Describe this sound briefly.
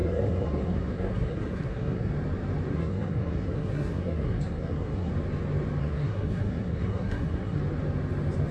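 Running sound of a Hino Blue Ribbon City Hybrid diesel-electric city bus heard from inside.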